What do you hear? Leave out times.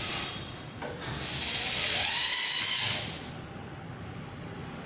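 Electric drill running in short bursts while driving screws into a wooden bed frame.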